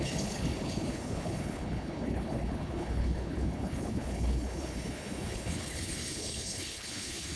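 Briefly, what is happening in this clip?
Loaded tank cars and covered hoppers of a freight train rolling past on a curve: a steady heavy rumble of wheels on rail.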